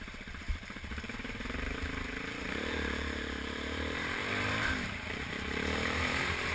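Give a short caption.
BMW G450X single-cylinder four-stroke dirt bike engine, heard from the rider's helmet as it revs up and down while climbing a rocky trail.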